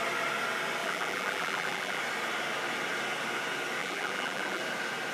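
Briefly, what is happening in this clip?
A Crane Plumbing Elite toilet flushing.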